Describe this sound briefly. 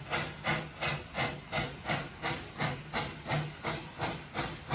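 Puffing Billy's narrow-gauge NA class steam locomotive 12A working steam.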